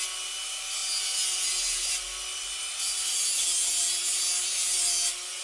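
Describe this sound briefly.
Angle grinder running with a steady whine, its disc grinding steel angle iron down to clean bare metal ready for welding. The grinding hiss drops out briefly several times as the disc comes off the steel, while the motor whine carries on.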